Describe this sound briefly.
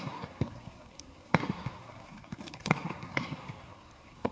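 Absolute Fireworks 'Silent Nite' low-noise 50-shot firework cake firing shot after shot.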